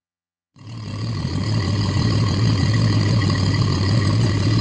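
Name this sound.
car engine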